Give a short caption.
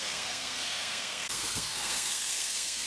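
Steady hiss of rain on a wet street.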